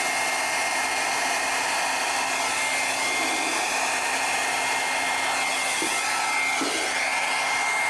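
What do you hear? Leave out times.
Hand-held hair dryer with a narrow nozzle blowing steadily, a rush of air with a high whine.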